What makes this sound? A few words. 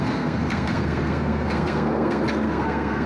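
train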